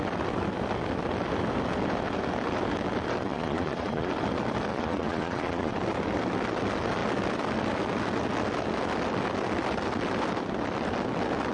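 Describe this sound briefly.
Motorcycle cruising steadily at about 40 mph: a continuous rush of wind on the microphone over the engine and road noise, with no change in pace.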